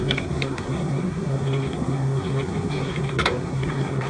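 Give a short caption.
Thin insulated hookup wires being handled and bent by hand, giving faint rustles and a few light clicks.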